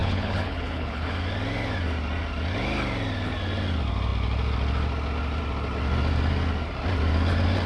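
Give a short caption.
Triumph Tiger 900 Rally Pro's three-cylinder engine running under way while climbing, its revs rising and falling over and over as the throttle is opened and closed.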